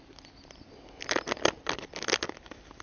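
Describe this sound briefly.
Crinkling and rustling of a plastic packet of ESP PVA bags as it is opened and a bag is drawn out.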